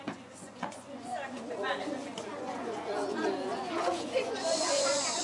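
A group of schoolchildren chattering, many voices overlapping, with a couple of sharp claps early on and a long hiss near the end.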